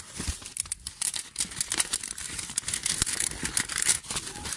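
Clear plastic packaging crinkling and rustling as it is handled, with dense irregular crackles.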